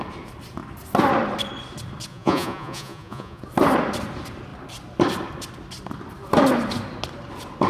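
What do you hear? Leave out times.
Tennis rally on an indoor court.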